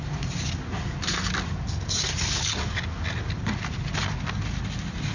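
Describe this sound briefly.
HP Color LaserJet M277n laser printer running a print job: a low steady hum with irregular rustles and clicks as a sheet of paper feeds through and slides out of the output slot.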